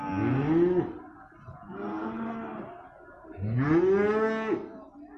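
Water buffalo calling: three bawling calls of about a second each. The first and last rise in pitch, and the last, about four seconds in, is the loudest.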